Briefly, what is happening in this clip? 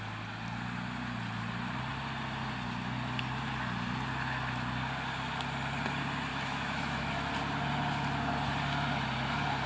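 Four-wheel-drive vehicle's engine driving on an offroad track, its revs rising and falling with the load.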